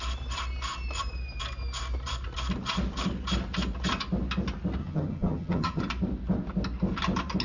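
Ratchet wrench clicking rapidly and evenly as the 12 mm bolts on the radiator support are loosened, over a steady low hum. A low drone joins about two and a half seconds in.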